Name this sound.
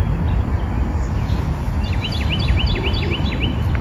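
bird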